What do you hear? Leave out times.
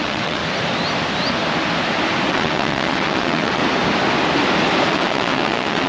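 Whitewater of a rocky river rushing steadily.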